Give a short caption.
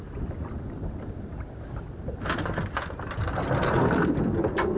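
Low rumbling noise and water sounds around a small boat.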